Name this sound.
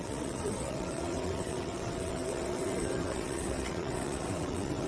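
machine shop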